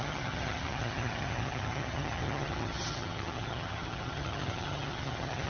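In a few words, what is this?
truck engine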